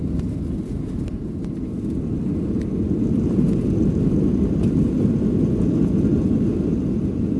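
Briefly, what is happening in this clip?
Cabin noise of a Boeing 737-700 during its landing rollout, heard from over the wing.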